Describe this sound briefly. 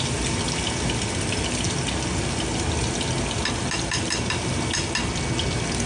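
Patties of crab paste frying in oil in a nonstick pan, a steady sizzle.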